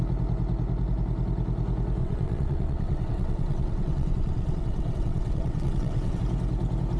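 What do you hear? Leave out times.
Motorcycle engine idling steadily while the bike stands still, even in pitch and level with no revving.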